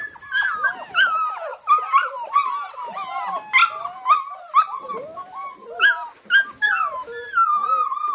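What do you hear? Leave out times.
A litter of seven-week-old Australian Labradoodle puppies whining together: many short cries bending up and down in pitch, overlapping, with a couple of brief lulls.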